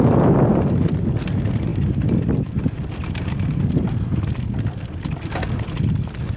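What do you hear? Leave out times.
Wind buffeting a helmet-mounted camera's microphone as a mountain bike runs fast down a rocky trail, with constant rattling and clacking from the bike and tyres hitting stones.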